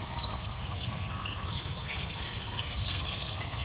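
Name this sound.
birds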